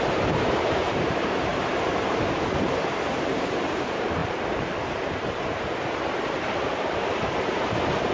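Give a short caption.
Ocean surf washing in and breaking over a rocky shore.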